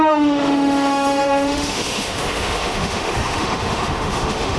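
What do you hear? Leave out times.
Indian Railways WAP-4 electric locomotive at speed sounding its horn: a long blast.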